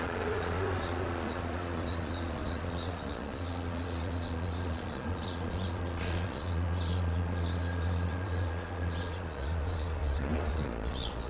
Dorchester South train station, Dorchester, Dorset, UK - Train station platform.
Sitting under the metal shelter on Platform 1 at 7am. Baby sparrows making a noise, two women chatting about 20 feet to the right. Builders are working on the Brewery Square development behind; you can hear the machinery, banging, reversing beeps. A train from London Waterloo to Weymouth pulls up at platform 2, then leaves.
7 June 2016